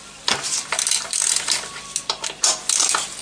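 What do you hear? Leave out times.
Hand tools working on a motorcycle's right footrest bracket: irregular metallic clicks, clinks and rattles in clusters.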